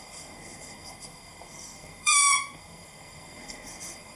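Squeaky dog toy squeezed once: a single short, shrill squeak a little over two seconds in, dipping slightly in pitch as it ends.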